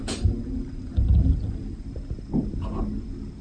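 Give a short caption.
Apples and oranges being picked up and set down on a tabletop: a handful of short knocks.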